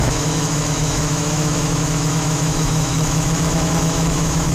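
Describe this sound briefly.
Blade Chroma quadcopter's electric motors and propellers humming loudly in flight, picked up by its onboard camera. The hum is made of several steady pitches that waver slightly as the motor speeds change.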